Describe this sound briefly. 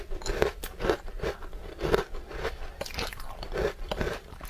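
Close-miked chewing and crunching of a crumbly green sweet: a dense, irregular run of crisp crunches and mouth clicks picked up by a clip-on microphone.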